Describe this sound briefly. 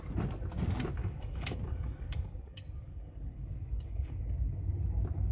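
GAZelle camper van driving over a rough, broken road, heard from inside the cab: a low rumble of engine and tyres, with scattered knocks and rattles as it jolts over the bad surface.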